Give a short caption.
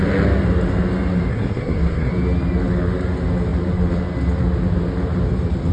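Several motorcycles circling inside a steel-mesh globe of death, their engines running together in a steady, loud drone of overlapping engine notes.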